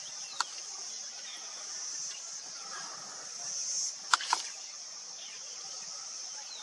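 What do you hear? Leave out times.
Bush ambience: a steady high-pitched insect drone, with a handful of short, sharp clicks scattered through it.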